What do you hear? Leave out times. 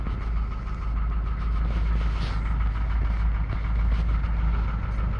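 A steady warning tone sounds and stops.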